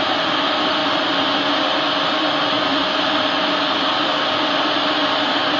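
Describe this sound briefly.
Epilog Mini 24 35 W CO2 laser cutter running as it cuts 3 mm wood: a steady airy rush with a low hum.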